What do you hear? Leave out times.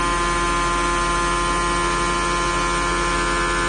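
Steady electrical hum, a buzz with many even overtones, from a homemade generator circuit running and lighting its LED panel.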